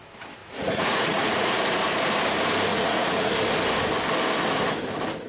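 Antique two-stroke engine fired by a pull of its recoil starter: it catches about half a second in, runs fast and steadily for about four seconds, then dies away. It runs only briefly because it has no fuel supply hooked up yet.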